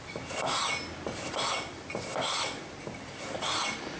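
Kitchen knife slicing through a tomato onto a wooden cutting board: four rasping strokes about a second apart, each with a sharp click of the blade.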